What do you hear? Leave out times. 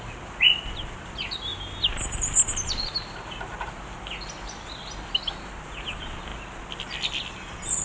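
Small garden birds calling: many short chirps and twitters scattered through, over a low rumble.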